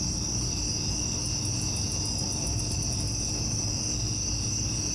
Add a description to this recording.
Sounds of a summer night in Leesburg, VA. Recorded on a Tascam DR-07MKII with internal mics in A-B (wide stereo) position. Post-processing included: trimming start and finish (with fades), cutting two small sections of distortion in the middle, and normalizing. Recording starts at about 12:33am on August 16, 2015.